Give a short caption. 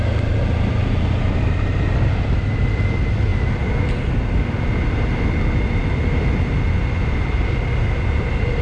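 Honda ST1300 Pan European motorcycle under way, its V4 engine running at a steady pace with road and wind noise.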